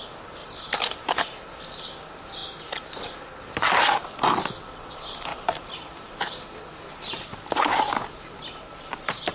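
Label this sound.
knocks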